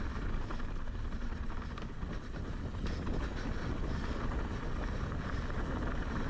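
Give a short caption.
Wind buffeting the microphone of a helmet-mounted action camera on a fast mountain-bike descent, over the steady crunch of tyres on dry, rocky dirt trail with scattered small clicks and rattles from the bike.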